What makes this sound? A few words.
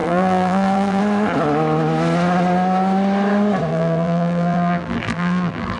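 rally car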